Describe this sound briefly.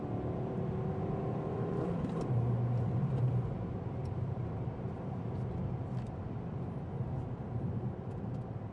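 2011 Ford Fiesta's 1.6-litre four-cylinder engine accelerating hard, heard from inside the cabin.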